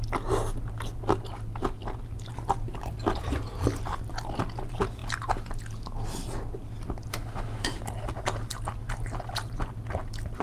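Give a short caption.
Close-up eating sounds: chewing and biting with crunchy bites, broken by many short sharp clicks, over a steady low hum.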